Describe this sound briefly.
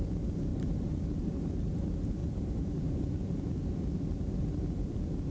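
Jet airliner cabin noise during the climb after takeoff: a steady low rumble of engines and airflow heard from inside the cabin.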